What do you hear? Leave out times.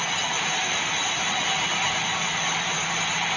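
Sawmill saw machine running with a steady, even noise while red meranti planks are fed through it.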